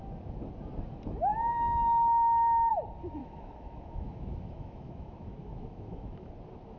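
Wind rumbling steadily on the microphone. About one and a half seconds in, a single long high-pitched note sweeps up, holds level for about a second and a half, then slides down and stops.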